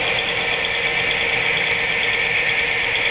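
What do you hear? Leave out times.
Model trains rolling past on the layout track: a steady whir of wheels and locomotive motors on the rails.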